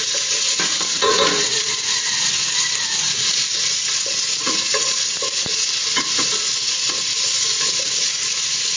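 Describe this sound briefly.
Garlic, onion and tomato sizzling in hot oil in a stainless steel pot while being sautéed, with a wooden spoon stirring and clicking against the pot.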